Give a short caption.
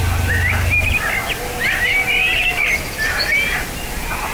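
Many birds chirping and trilling at once in a countryside dawn chorus.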